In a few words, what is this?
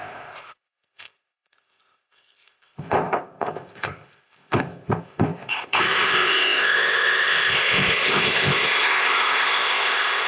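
cordless drill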